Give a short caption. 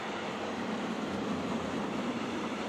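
DB class 185 electric locomotive hauling a mixed freight train through a station.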